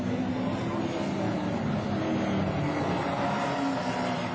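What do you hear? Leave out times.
Racing cars' engines running hard as several cars lap the circuit. The pitch rises and falls again and again as they accelerate, change gear and pass.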